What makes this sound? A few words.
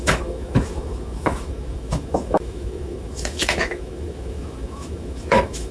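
knife chopping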